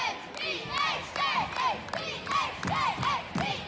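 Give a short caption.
Gymnasium crowd shouting and cheering, many voices rising and falling at once, with sharp hits mixed in throughout.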